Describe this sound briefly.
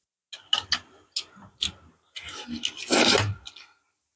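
Table eating sounds: chopsticks and spoons clicking against ceramic bowls in a run of short, sharp, irregular clicks.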